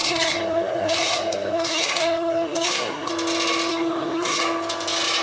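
Electric cable winch of a home-built freight lift running with a steady motor hum as it hoists the platform, with a rasping scrape that comes and goes.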